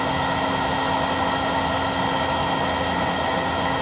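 Homeright Electro Torch electric fire starter running steadily, its fan blowing hot air into lump charcoal to get the coals glowing. It makes an even rushing hum with a steady high whine, much like a hair dryer.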